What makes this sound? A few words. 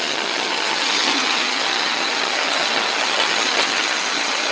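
tram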